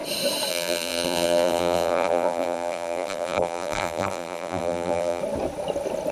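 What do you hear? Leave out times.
Scuba diver breathing through a regulator underwater.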